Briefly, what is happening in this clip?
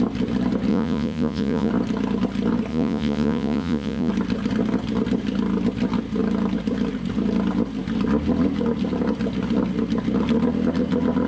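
1972 Johnson 9.5 hp two-cylinder two-stroke outboard running steadily in a water-filled test tank.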